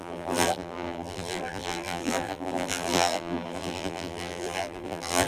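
Hockey goalie's skate blades scraping the ice during lateral T-push footwork, with three louder scrapes about two and a half seconds apart.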